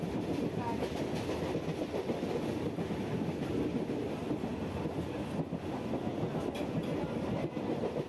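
Inside a three-phase MEMU electric train coach running at about 85 km/h and gaining speed: a steady, loud rumble of the wheels on the rails. A few faint clicks come in the second half.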